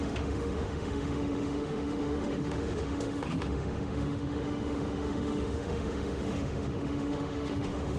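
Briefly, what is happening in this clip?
A few knocks and clicks of handling on a boat deck.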